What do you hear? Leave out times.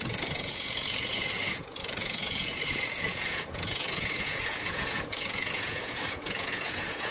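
Turning tool cutting a large wooden blank spinning on a wood lathe.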